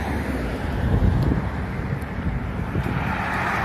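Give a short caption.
Road traffic passing on a multi-lane road.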